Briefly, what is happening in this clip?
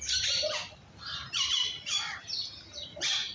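Small birds chirping in many short, high calls that overlap without pause, from a flock feeding on the ground among crows; faint.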